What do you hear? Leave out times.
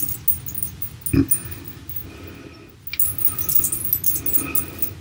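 Hair being handled and braided close to the microphone: rapid crackly rustling of strands in two spells.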